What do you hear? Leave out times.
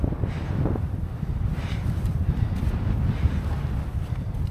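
Wind buffeting an action camera's microphone during a downhill ski run, a loud low rumble that swells and eases, with skis scraping through tracked-up snow on the turns.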